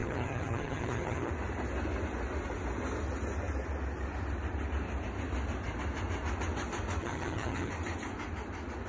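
Double-stack intermodal freight train rolling past close by: a steady rumble of steel wheels on the rails, with a run of rapid, even clickety-clack through the middle.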